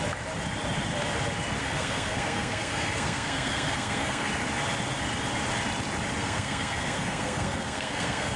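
Fire apparatus engines running steadily, a dense even rumble with a faint steady whine over it.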